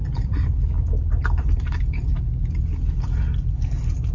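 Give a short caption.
A man chewing a sauced garlic parmesan chicken wing close to the microphone: small wet clicks and smacks from the mouth.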